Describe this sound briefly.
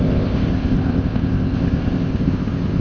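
Jawa 42's single-cylinder engine running steadily at low road speed in traffic, heard from the rider's seat along with road and wind noise, with a few faint knocks.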